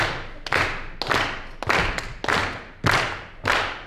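Hands clapping in time to a steady beat, about eight even claps just over half a second apart, each followed by a short echo in the hall.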